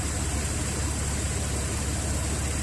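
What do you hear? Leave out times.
Car engine idling steadily under the open hood, shortly after a cold start.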